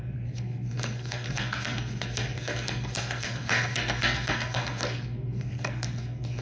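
A deck of oracle cards being shuffled by hand: a quick run of soft card clicks and flicks, thickest between about a half and five and a half seconds in, over a low steady hum.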